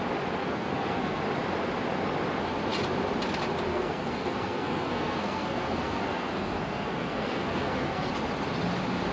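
Steady rushing noise of a large drum fan running, with a few light metal clicks from hand tools about two and a half and three and a half seconds in as an engine cover is refitted on a Harley-Davidson Shovelhead.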